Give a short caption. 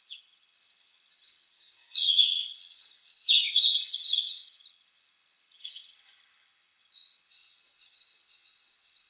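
Songbird singing outdoors.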